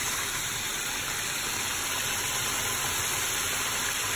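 Breaded chicken pieces deep-frying in a pan of hot oil near the end of cooking: a steady, even sizzle of bubbling oil.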